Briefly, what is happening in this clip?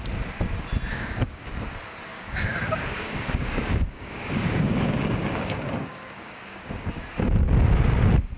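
Wind buffeting the microphone as a reverse-bungee slingshot ride capsule flings and swings through the air, with riders' laughter and yells.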